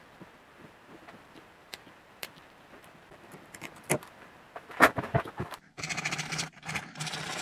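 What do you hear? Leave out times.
Small plastic parts being handled and fitted together by hand: scattered light clicks and taps.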